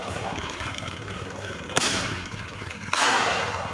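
Consumer aerial firework shell launching from its tube with a bang about two seconds in, then bursting a second later with a louder bang and a crackling shower that fades over about a second. A vehicle engine idles steadily underneath.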